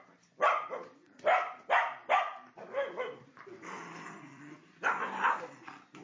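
Small white-and-tan terrier barking in quick sharp barks, about two a second, then growling for a longer stretch and barking again. It is guarding the children against a man play-wrestling with them.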